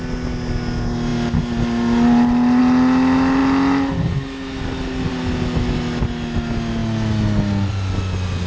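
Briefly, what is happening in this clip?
Porsche 911 GT3 flat-six heard at its exhaust, pulling hard through the gears.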